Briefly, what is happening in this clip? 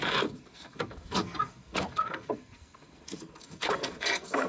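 Ratchet chain binder being cranked tight on a tie-down chain, its ratchet clicking in quick runs with short pauses between strokes, with the steel chain links jangling.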